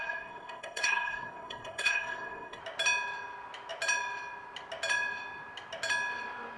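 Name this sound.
level crossing bell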